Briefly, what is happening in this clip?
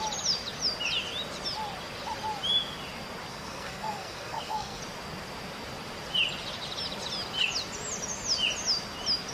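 Maritacas (small green parrots) calling: bursts of short, high, downward-sliding chirps with a few quieter lulls, over a steady thin high tone.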